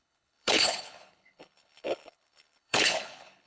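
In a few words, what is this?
rifle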